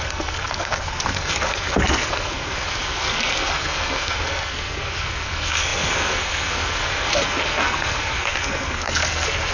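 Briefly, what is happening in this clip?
Kayak paddling: the paddle blades dip and splash, and water drips off them, stroke after stroke.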